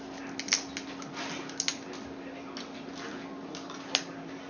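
Snow crab leg shells cracking and snapping as they are broken open and bitten: a handful of sharp cracks, two in quick succession about two seconds in and the loudest near the end, over a steady low hum.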